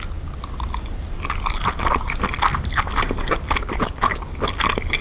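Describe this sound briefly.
Close-miked chewing of king crab meat.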